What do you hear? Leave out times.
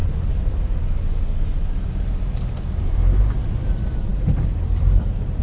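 Scania truck's diesel engine and road noise heard from inside the cab while driving, a steady low rumble that swells and eases as the truck speeds up and slows.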